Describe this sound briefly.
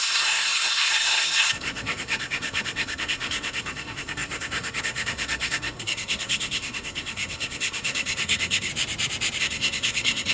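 White oak saxophone mouthpiece being shaped by hand: a run of short scraping rubs against the wood.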